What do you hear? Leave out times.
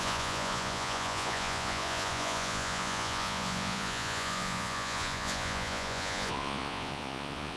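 Rushing water and wind noise on the microphone during a water slide ride, a steady hiss.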